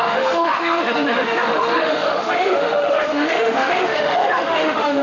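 Many voices praying aloud at once, overlapping into a continuous murmur of speech in a hall.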